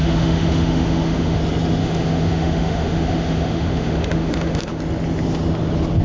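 Steady low hum of a Mercedes-Benz S550's 4.7-litre V8 idling, heard from the cabin through the open door, with a few light clicks about four seconds in.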